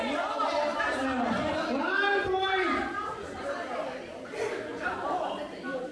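Several people talking at once in a large hall, with chatter but no clear single speaker.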